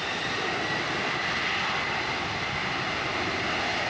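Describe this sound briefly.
Jet engines of a McDonnell Douglas MD-11F freighter running steadily while it taxis.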